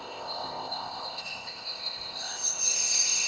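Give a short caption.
E217-series electric commuter train arriving and braking to a stop at a platform, with high-pitched squealing from brakes and wheels.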